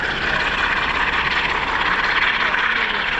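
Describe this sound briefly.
A train of coaches running past and away, wheels clattering, with the steady hum of a diesel engine that sounds like a class 37 locomotive (English Electric V12) on the rear.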